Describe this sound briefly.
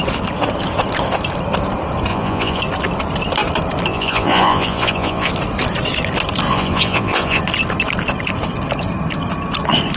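Metal bangles and rings jangling and clinking while someone eats by hand from a steel plate, with a few sharp metallic clinks standing out over the softer jingling.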